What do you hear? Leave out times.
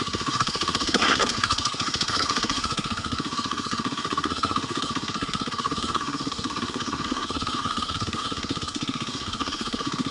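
Single-cylinder four-stroke engine of a Honda CRF450R dirt bike running under way on trail, with a fast, even pulse and little change in speed.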